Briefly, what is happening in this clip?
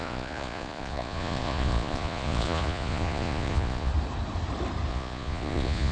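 Sea surf washing steadily.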